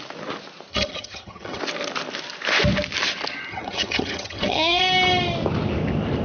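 Pine logs being handled and stacked on a log pile: bark scraping and knocking, with a dull thump about three seconds in as a log is set down. About five seconds in, an animal gives one drawn-out bleat that rises and falls.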